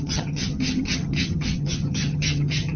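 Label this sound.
spray bottle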